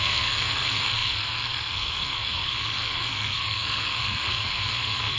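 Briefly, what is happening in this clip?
Wind rushing over a helmet camera's microphone during a parachute descent under an open canopy. Gusty low buffeting and knocks come through in the first part; after a quieter stretch the wind settles into a steadier, louder hiss.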